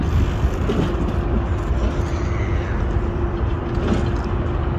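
Outdoor city street noise: a low, uneven rumble with a steady droning hum, like traffic.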